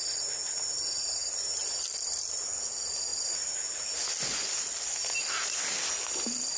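Insects chirring in a steady, high-pitched chorus, with two brief noises about four and six seconds in.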